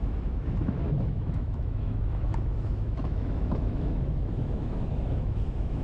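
Boat engine running steadily as the bow is held against a sea rock, with waves washing against the rocks and wind buffeting the microphone. A few light knocks sound here and there.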